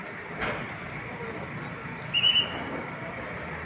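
Backhoe loader's diesel engine running amid crowd chatter, with a knock about half a second in. The loudest sound is a short, high-pitched tone about two and a half seconds in.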